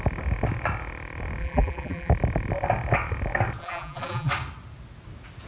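Progress Lighting Builder 52-inch ceiling fan running with a steady hum and rapid, irregular ticking. About four seconds in, its pull chain rattles sharply and the switch clicks, and the hum stops.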